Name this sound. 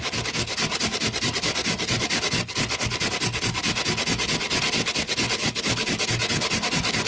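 grater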